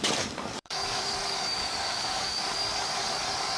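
Steel rings clink briefly as they are handled. Then a portable band saw runs steadily with a thin high whine, cutting a steel ring in half.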